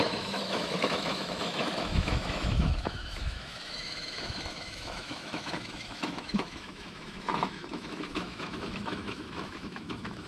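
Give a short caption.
Electric motor and gear drive of an RC crawler truck whining as it drives over dirt and gravel, the whine rising and falling with the throttle, with small crunches and clicks of the tyres on stones.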